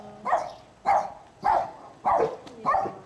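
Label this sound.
dog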